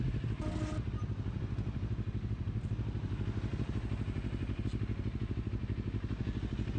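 CFMoto NK400 motorcycle's parallel-twin engine idling steadily, with a short burst of noise about half a second in.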